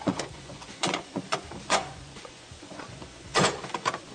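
Kitchen crockery and utensils clattering: a string of sharp knocks as a large plate is fetched and handled, the loudest a little under two seconds in and again about three and a half seconds in.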